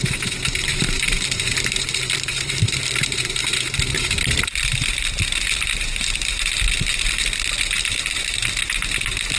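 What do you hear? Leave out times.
Underwater ambience picked up by a camera in its waterproof housing.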